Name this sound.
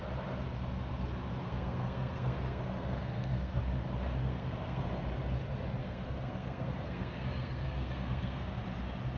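jet engine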